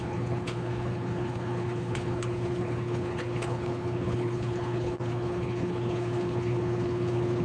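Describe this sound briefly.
Steady hum and hiss of a commercial kitchen griddle station.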